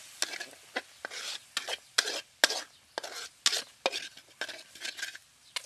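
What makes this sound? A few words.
wok stirring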